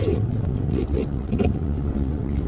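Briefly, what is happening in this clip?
A car's low, steady engine and road rumble heard from inside the cabin.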